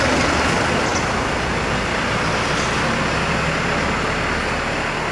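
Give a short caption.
Seibu 20000 series electric train with its Hitachi 3-level IGBT-VVVF inverter, a steady running rumble throughout.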